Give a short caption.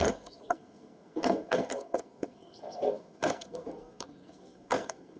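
Chisel being struck again and again to chop out the waste of a wooden L joint in a clamped block of hardwood: sharp knocks in quick runs with short pauses.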